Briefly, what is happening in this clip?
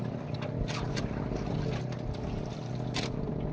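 A small boat's engine running steadily, a low even hum under a wash of water noise.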